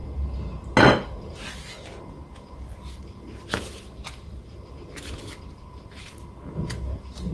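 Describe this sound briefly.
Small kitchen handling sounds while meat pie filling is put onto dough held in a pie cutter.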